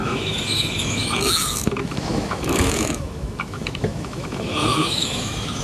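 A fixed-spool fishing reel being wound in short bursts, giving a grainy whirr of the gears and spool with a few sharp clicks in the middle, as the line is retrieved while a carp is hooked on the bomb.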